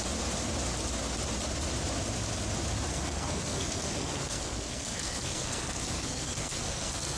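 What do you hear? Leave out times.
Heavy rain falling steadily, with a low rumble underneath.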